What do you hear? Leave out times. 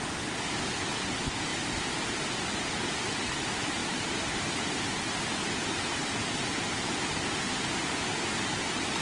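Small waterfall pouring into a rock pool, a steady rush of falling water.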